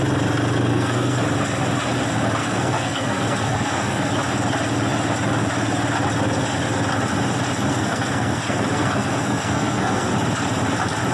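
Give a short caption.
1959 Farmall 240 tractor running steadily while it pulls and drives a New Holland small square baler baling hay.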